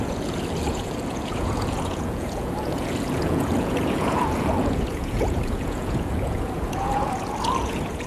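Steady rushing noise like running water, a stream or trickle, with faint wavering whistle-like tones about halfway through and again near the end.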